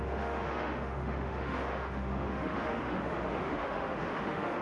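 Steady wind and water noise out on the sea, with a low rumble of wind buffeting the microphone.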